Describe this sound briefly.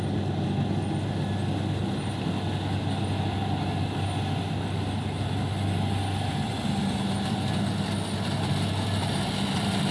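Kubota DC-70 combine harvester's diesel engine running steadily at working speed with a low, even hum.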